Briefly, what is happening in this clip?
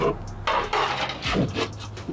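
Sharp metal clicks and knocks, irregularly spaced, as a steel cage nut is pried open and worked onto a steel door handle reinforcement plate inside a truck door.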